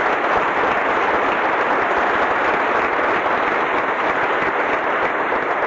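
Audience applauding, a dense, steady clapping that holds at an even level for several seconds.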